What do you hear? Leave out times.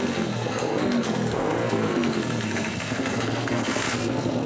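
Yamaha F1ZR two-stroke engine, bored to 116 cc and tuned for drag racing, running through an open racing exhaust.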